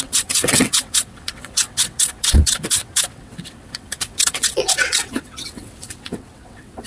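Ratchet wrench clicking in quick irregular runs as a bolt at the front of a bare engine block is worked, with a dull knock about two and a half seconds in; the clicking thins out over the last few seconds.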